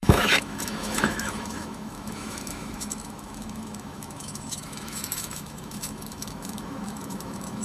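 Metal wire disentanglement puzzle being worked in the hands: faint, scattered metallic clinks and jingles as the wire pieces knock together, with a sharper click about a quarter-second in.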